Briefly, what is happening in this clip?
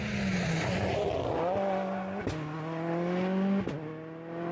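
Rally car engines revving hard on a tarmac stage, several passes in a row, each ending in an abrupt cut. In each pass the engine pitch climbs and drops back again and again as the car changes gear, and in places falls away as it slows.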